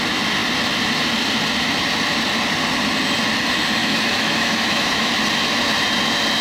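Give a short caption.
Boeing 777-300ER's GE90 turbofan engines running at low power while taxiing, a steady jet whine and rush.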